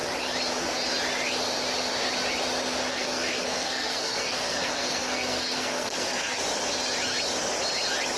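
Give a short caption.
Outdoor ambience.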